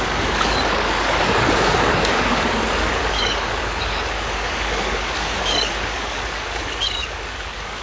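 Sea surf washing on a shore: a steady rush of waves with a few short high chirps, slowly fading out near the end.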